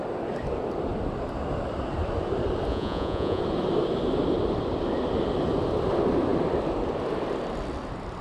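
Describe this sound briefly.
Ocean surf breaking and washing up the beach, with wind on the microphone.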